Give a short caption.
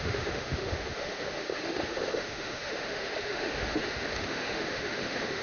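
Geyser erupting: a faint, steady rush and splash of hot water spouting and falling back.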